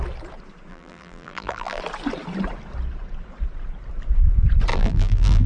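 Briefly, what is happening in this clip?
Canoe paddle strokes.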